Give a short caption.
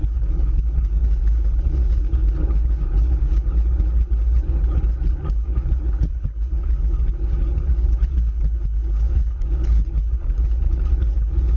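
Steady wind rumble on a bicycle-mounted camera's microphone, mixed with the tyre and road noise of a road bike rolling along.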